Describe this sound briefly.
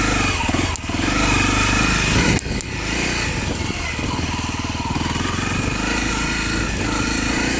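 Dirt bike engine running steadily at low revs.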